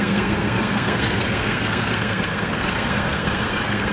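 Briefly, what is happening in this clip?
A motor vehicle's engine idling steadily, a low even hum.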